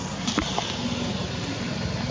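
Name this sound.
rumble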